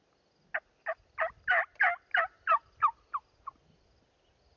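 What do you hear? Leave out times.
Turkey yelping.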